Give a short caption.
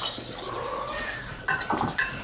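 Kittens mewing: short, high, arching calls, a few times over, with several sharp clicks and knocks in between.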